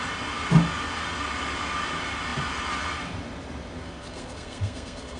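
Kitchen tap water running into a stainless steel sink as a plastic cup is rinsed under it, the hiss dropping away about three seconds in. A light knock about half a second in and a softer one near the end, the cup touching the sink.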